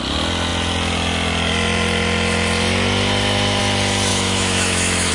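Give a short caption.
Petrol brush cutter with a freshly sharpened metal blade cutting weeds while held at fairly low engine speed, so that the sharp blade tips do the cutting without high revs.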